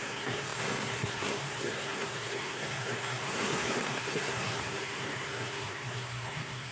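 Blended chilli paste (cili boh) frying in hot oil in a wok, stirred with a wooden spatula: a steady sizzling hiss. Near the end there is a sharp click, and the sizzle is quieter after it.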